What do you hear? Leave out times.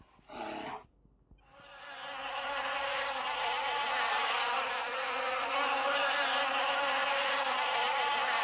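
A brief call.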